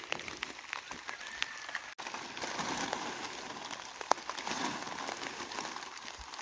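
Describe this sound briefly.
Light rain pattering: scattered drops ticking over a soft steady hiss.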